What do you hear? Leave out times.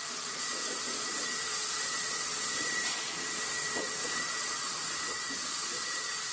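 NSW 59 class 2-8-2 steam locomotive 5917 venting steam in a steady, loud hiss with a thin high tone held through it, and a few faint clicks.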